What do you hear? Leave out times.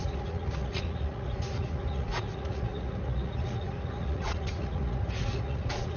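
Blue painter's tape being pulled off the roll and pressed down over a cast-iron engine block: short crackles, squeaks and tearing sounds scattered irregularly, over a steady background hum.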